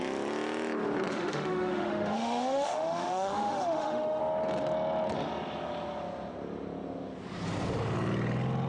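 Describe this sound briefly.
A string of performance cars, Mercedes-AMG C63 V8 saloon and estate among them, accelerating hard away one after another. Each engine note climbs through the revs and drops sharply at every upshift, several pulls in a row, loud throughout.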